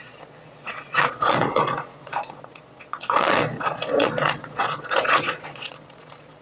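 Plastic zip-top bag crinkling and crackling in the hands as its seal is pressed shut, in a string of short bursts, the loudest about three seconds in.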